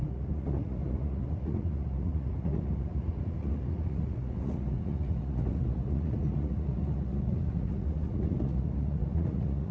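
Steady low rumble of a moving passenger train, heard from inside the carriage: wheels running on the rails.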